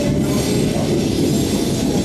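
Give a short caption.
Stockholm Metro C6 train running, heard from inside the car: a steady rumble of wheels on track.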